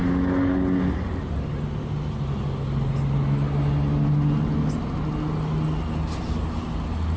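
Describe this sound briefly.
Semi-truck diesel engine running as the tractor-trailer maneuvers.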